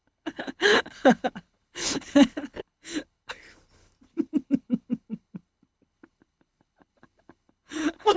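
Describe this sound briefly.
A person laughing hard in several long bouts of rapid, rhythmic ha-ha-ha pulses, with short pauses between the bouts.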